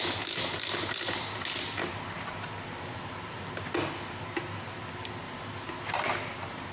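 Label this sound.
ratchet wrench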